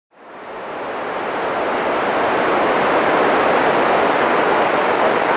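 Loud, steady hiss of static from a ham radio receiver, fading in just under half a second in and swelling over the next couple of seconds.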